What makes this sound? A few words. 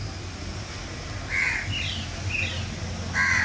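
crow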